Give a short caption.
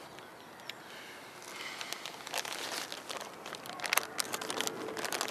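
A plastic sweet packet crinkling as a hand rummages in it for chocolate stars.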